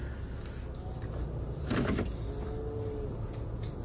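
Steady low rumble of a vehicle idling, heard from inside the cabin. A short, louder sound comes about halfway through, followed by a faint held tone.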